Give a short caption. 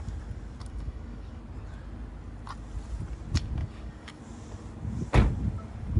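BMW 430i convertible's turbocharged four-cylinder engine idling with a low steady rumble, running smoothly. A few knocks sound over it.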